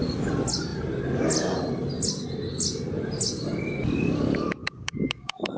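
Wooden hammer handle being worked by hand into the eye of a polished steel hammer head: a rough, continuous rubbing and scraping. About five seconds in it gives way to a quick run of light, sharp taps.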